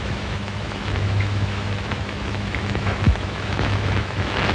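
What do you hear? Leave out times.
Steady hiss and low mains-type hum of an old film soundtrack, with a few faint clicks.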